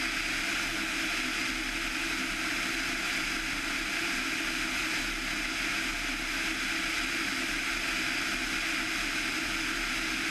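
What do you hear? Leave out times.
Van's RV-7's 200 hp Lycoming IO-360-A1A engine, a four-cylinder, fuel-injected flat-four, running steadily in flight, with its propeller turning. The drone holds an even pitch and level throughout.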